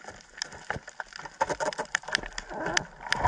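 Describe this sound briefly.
Underwater sound on a rocky reef, heard through a submerged camera.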